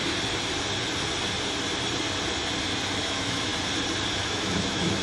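Electric hand dryer running with a steady, loud whoosh of air.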